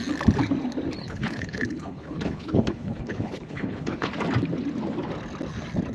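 Small boat's hull slapping on the swell with wind buffeting the microphone, and the mechanical clatter and whir of a spinning reel being wound while a hooked tuna is fought. Irregular knocks throughout.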